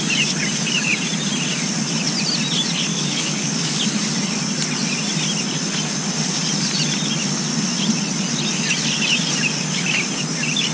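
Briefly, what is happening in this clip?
Birds chirping in many short scattered calls, over a steady high thin whine and a low steady rumble.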